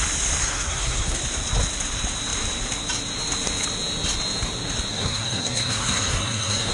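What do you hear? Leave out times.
Skis sliding and scraping on snow with wind rumbling on a helmet-mounted camera's microphone, and faint voices in the background.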